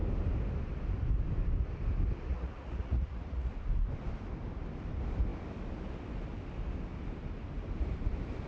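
Strong wind of about 25 knots buffeting the microphone in gusts, heaviest over the first half, with surf breaking on the beach.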